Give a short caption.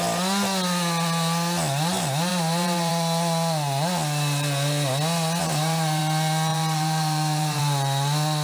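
Chainsaw held at full throttle while cutting into the base of a standing tree.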